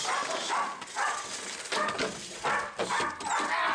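German Shepherd barking repeatedly in quick runs as it lunges on its leash at a man provoking it: the aggressive barking of protection training.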